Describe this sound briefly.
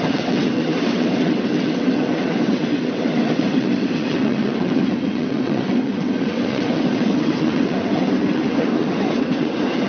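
BNSF freight train's cars rolling past at speed: a steady, loud rolling noise with repeating clatter from the wheels.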